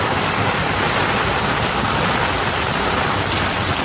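Steady rain falling on a sailboat's deck and an inflatable dinghy.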